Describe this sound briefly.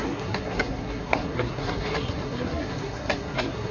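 Narrow-gauge railway carriage running along the track: a steady rumble with the clatter and sharp clicks of the wheels over the rail joints.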